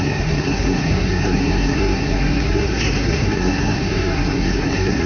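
Steady electrical hum from a 4-in-1 facial machine running, one even drone with its overtones. A single short, high falling chirp about three seconds in.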